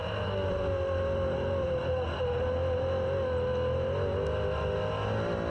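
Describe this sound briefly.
Super sprint race car engine at racing speed, heard from a camera mounted on the car. It runs loudly throughout.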